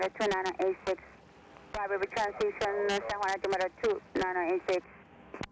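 Speech over the cockpit radio and intercom, thin-sounding and cut by frequent sharp clicks, with two short pauses, about half a second in and near the end.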